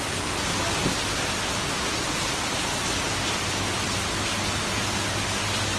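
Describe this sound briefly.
Heavy rain falling steadily, a dense even hiss of rain on surfaces.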